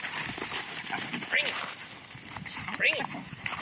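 Working kelpies barking at a calf: three short barks about a second and a half apart, over scuffling in the dirt.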